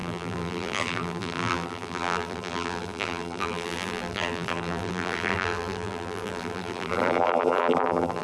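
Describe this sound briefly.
Metal spoons lightly clinking and scraping in glass dessert bowls: a few faint, scattered ticks over a steady low hum.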